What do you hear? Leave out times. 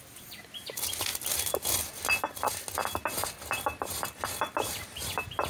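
Stone roller knocking and crushing roasted whole spices (coriander seeds, peppercorns, fennel, dried chillies) on a stone ammi grinding slab: after a quiet start, a run of sharp, irregular clacks of stone on stone and cracking seeds.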